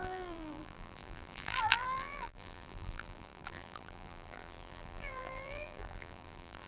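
A cat meowing three times. A falling meow trails off at the start, a sharper one comes about one and a half seconds in, and a softer, wavering one follows midway through.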